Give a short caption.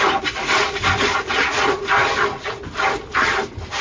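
A cow being milked by hand into a metal pail.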